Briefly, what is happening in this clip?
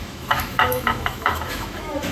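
Aluminium idli plate knocking and clattering on a stone counter as it is rubbed with oil by hand: irregular light metallic clicks and taps.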